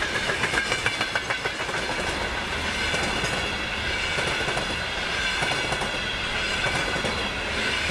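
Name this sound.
freight train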